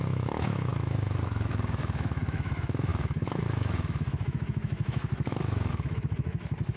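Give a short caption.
Neptune 125 motorcycle engine running through an aftermarket Thai-made muffler, idling and blipped on the throttle again and again. Its pitch rises and falls with each rev.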